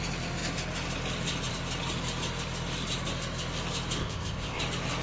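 Farm tractor engine idling steadily, with a rapid, even clatter.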